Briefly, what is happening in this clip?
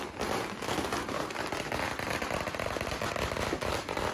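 A long string of firecrackers going off, a rapid, unbroken crackle of bangs.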